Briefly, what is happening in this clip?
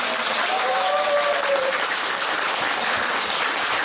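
Audience applauding steadily, with hands clapping close by.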